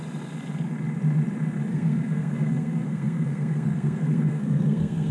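Model railway locomotive running with a steady, low engine-like hum that gets louder about half a second in, with a deeper rumble joining near the end.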